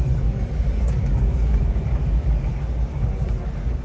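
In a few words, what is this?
truck engine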